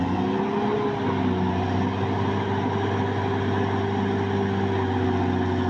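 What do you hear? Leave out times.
Caterpillar D6R XL bulldozer's diesel engine working under load.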